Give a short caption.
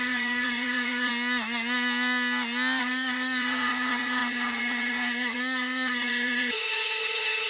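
A handheld rotary tool running with a steady, high motor whine while its small wire brush scrubs rust off a cast-iron hand plane body, with bursts of scraping where the bit bears on the metal. Its pitch drops and rises a few times as the load on the motor changes.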